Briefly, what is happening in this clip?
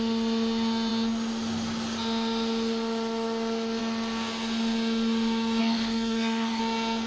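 CNC router spindle running with a steady whine while its bit engraves grooves into a wood panel. A higher cutting hiss comes and goes in stretches as the bit moves through the pattern.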